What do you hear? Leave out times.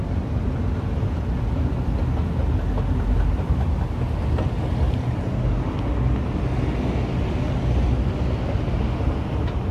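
Otis escalator running: a steady mechanical hum with low steady tones under a broad hiss, with a few faint clicks.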